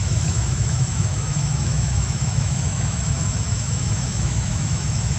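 Steady low rumble with a thin, steady high-pitched whine over it; no distinct calls or knocks stand out.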